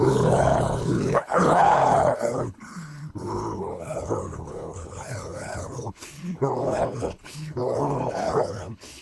Zombie Monster growl and scream
Zombie sounds with some pitch filters and dehumanisation effects
agony, anger, angry, growl, horror, mad, monster, rage, roar, torment, voice, yell